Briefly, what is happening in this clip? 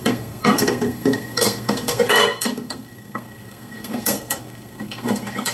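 Irregular clinks and knocks of a glass bowl cover against the metal clips and wire rack of a black cooking pot as it is handled and fitted with potholders.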